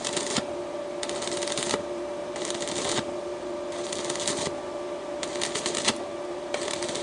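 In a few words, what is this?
welding arc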